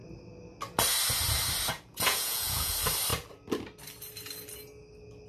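Edward Segal Model 3P6 pneumatic grommet press cycling to set a grommet and washer in Coroplast: two loud bursts of air hiss, each about a second long, followed by a few light clicks.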